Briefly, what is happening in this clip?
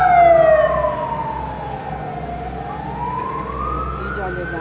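Emergency-vehicle sirens wailing, two of them sweeping up and down out of step.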